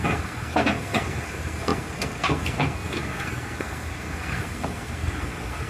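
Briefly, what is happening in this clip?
Steady low background hum of a body shop, with scattered light clicks and knocks at irregular intervals.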